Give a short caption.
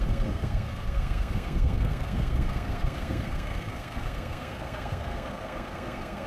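Engine of a vintage IFA H6 bus running as the bus approaches and drives past.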